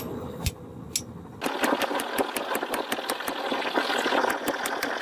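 Hammer blows on a red-hot iron chain link on an anvil: three single ringing strikes about half a second apart, then a quick run of lighter taps, about six a second, with a hiss behind them. Near the end the taps stop and the steady roar of the forge takes over.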